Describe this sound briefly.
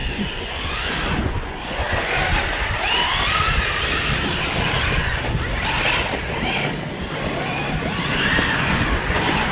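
Losi Super Baja Rey RC truck's brushless electric motor whining, the pitch rising and falling again and again as the throttle is worked while it drives over snow, over a low rumble of wind on the microphone.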